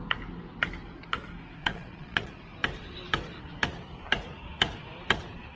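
Sharp knocks repeating steadily, about two a second, each with a short ring.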